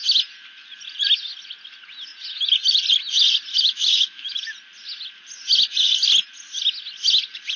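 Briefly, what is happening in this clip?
Juvenile ospreys calling: runs of rapid, high, sharp chirps that come in bursts with brief lulls.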